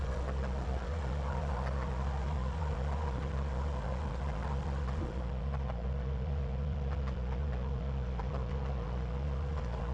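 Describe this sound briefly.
Miniature railway diesel locomotive's engine running steadily at one speed, with a steady whine above it.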